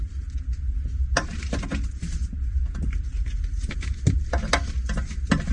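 Irregular clicks, taps and rustles of gloved hands pushing and twisting a cemented CPVC pipe into its fitting, over a steady low hum.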